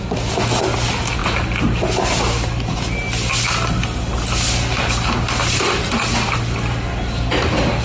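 Irregular light metallic clicks and clinks of steel nuts and a wrench being handled on the bolts of a sprung scooter seat's clamp bracket as the nuts are screwed back on.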